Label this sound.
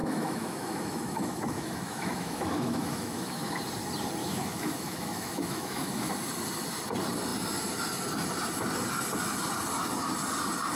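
steam locomotive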